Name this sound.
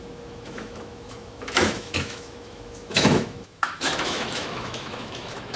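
door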